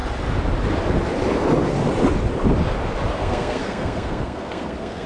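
Sea surf washing against rocks, with wind rumbling on the microphone.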